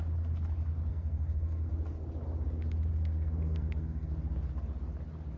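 A steady low motor hum, like an engine running, with a few faint short clicks about two and a half to three and a half seconds in.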